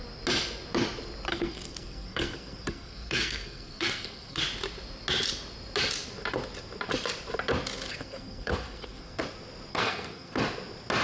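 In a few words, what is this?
chopping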